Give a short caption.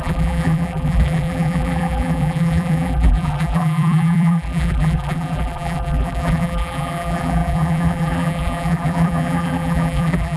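Superkart's 250 cc two-stroke twin-cylinder PVP engine running hard at racing speed.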